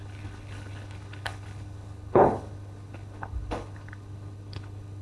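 Light clicks of a gloved hand handling a small plastic tinter dropper bottle over a resin mixing cup, with one sharp knock about two seconds in, over a steady low hum.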